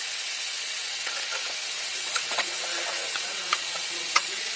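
Steady hiss of compressed air holding the valve shut in the N62 V8's cylinder, with a few light metallic clicks and ticks as the valve spring is taken off the valve stem.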